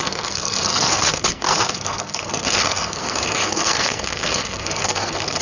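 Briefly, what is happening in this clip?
Aluminium foil crinkling and crackling as a foil parcel is peeled open and pulled back, in a continuous run of rustles and crackles.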